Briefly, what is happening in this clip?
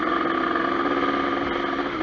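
Dirt bike engine running under way, its note rising and falling with the throttle, with brief drops off the throttle a few times.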